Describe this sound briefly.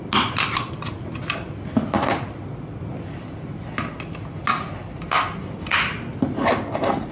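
Sharp plastic clicks and snaps from an Elecom TK-FDM063BK wireless mouse being handled, with its underside battery cover being opened and worked.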